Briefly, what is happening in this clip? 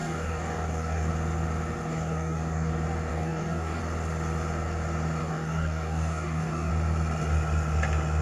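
Heavy diesel engine of a tracked excavator running steadily with a low, even hum.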